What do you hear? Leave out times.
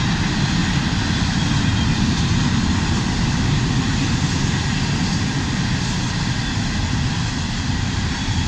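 CSX double-stack intermodal freight train rolling past on the rails.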